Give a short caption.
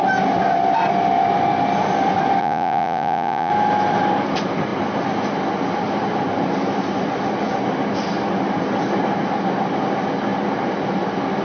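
JR East E231 series train heard from inside a motor car: the inverter and traction motors whine as the train powers away.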